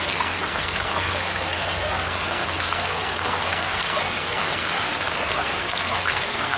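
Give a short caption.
River water flowing and trickling steadily, with a thin, constant high-pitched tone over it.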